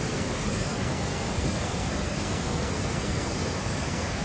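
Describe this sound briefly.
Steady rush of the Banias stream's white water, a dense even noise with a strong low rumble.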